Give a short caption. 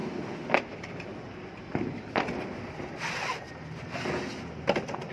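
Handling noise from cardboard firework packaging and a firework tube: scattered sharp knocks and taps against a concrete floor.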